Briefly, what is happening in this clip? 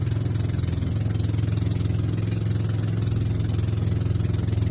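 Outrigger boat's inboard engine running steadily under way, with water hissing along the hull.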